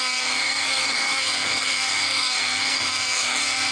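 Dremel 3000 rotary tool on its flexible shaft at speed six, running a 120-grit sanding band lightly over a resin and wood piece: a steady, even high whine.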